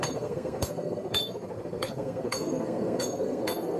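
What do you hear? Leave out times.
A forced-air forge burner running with a steady, loud rush.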